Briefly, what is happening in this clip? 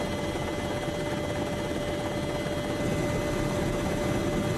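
Steady drone of an aircraft's engines heard from inside the cabin.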